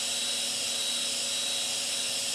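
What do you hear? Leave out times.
Handheld hair dryer running on its highest heat setting.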